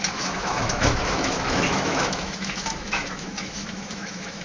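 Panipuri puris deep-frying in hot oil: a steady sizzle with crackling, loudest about a second in and easing off toward the end.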